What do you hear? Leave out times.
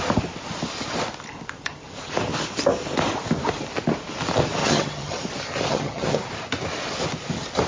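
Bedding being handled: a comforter and sheets rustling and flapping as they are pulled and spread, with scattered soft knocks and thumps.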